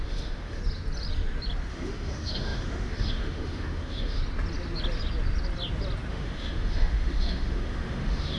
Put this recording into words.
A spring afternoon in the old part of my city, sitting on a bench of Pisanelli Square, between birds chipping and old man's conversation. There are also some cars passing by the road all around.